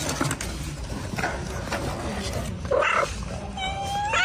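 A young kitten mewing: a few short, high cries near the end, rising in pitch. A short, louder noisy burst comes about three seconds in.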